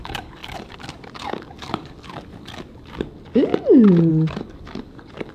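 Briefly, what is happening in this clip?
A poodle crunching and chewing a hard goat's milk dog cookie: a quick run of crisp crunches.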